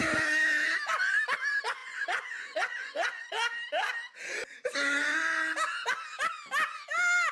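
Loud, hearty belly laughter: a run of short 'ha' bursts, two or three a second, each falling in pitch, ending in a longer drawn-out note near the end.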